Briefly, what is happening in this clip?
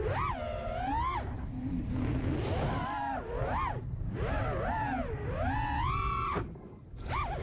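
ImpulseRC Apex FPV quadcopter's brushless motors and propellers whining, the pitch sweeping up and down again and again with the throttle, over a low rumble.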